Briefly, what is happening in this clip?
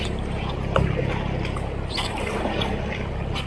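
Water splashing and rushing around a racing kayak as it is paddled through a motor boat's wake.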